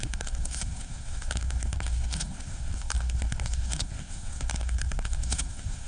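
Crackling static over a steady low electrical hum, with irregular sharp clicks and short falling tones repeating about twice a second.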